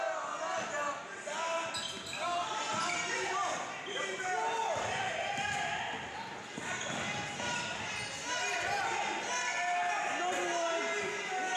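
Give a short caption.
Basketball game in play in a gym: a ball bouncing on the hardwood floor among players' and spectators' shouts, all echoing in the large hall.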